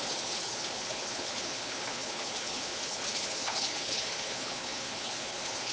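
Pieces of pig heart frying in butter in a cast-iron skillet, a steady sizzle, with the range hood fan humming beneath it and a single light knock about three and a half seconds in.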